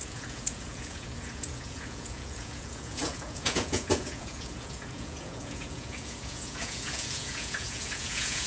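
Hot oil sizzling and crackling in a frying pan, with a few sharp clicks about halfway through and the sizzle growing louder near the end.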